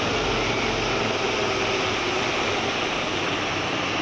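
Helicopter flying past, with a steady, dense noise from its rotors and engines.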